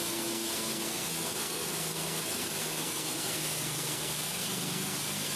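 Hammer mill crusher with its cyclone blower running: a steady loud mechanical drone with a low hum under a rushing noise.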